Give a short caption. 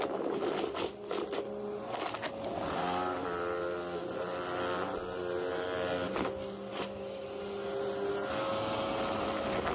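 Vacuum cleaner running steadily with a motor hum, while sucked-up debris of felt scraps, stuffing and foam bits swirls and ticks against its clear dust bin.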